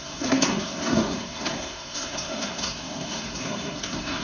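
Cooling water from a brewing kettle's steam condenser running out of a hose into a steel sink, with the wort boiling in the electric kettle beside it; a steady watery splashing with irregular small pops.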